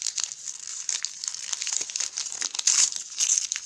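Wrapping paper and tissue paper crinkling and tearing as a small gift is unwrapped by hand: a dense run of quick paper crackles, busiest about three seconds in.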